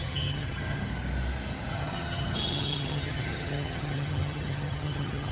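Busy city-street traffic noise: a steady low rumble of vehicle engines and tyres, growing heavier for a couple of seconds around the middle as a vehicle passes close.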